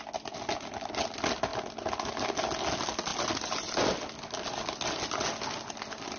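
Clear plastic bags around plastic model-kit runners crinkling as gloved hands pull them out of the box: a dense run of crackles, loudest about halfway through.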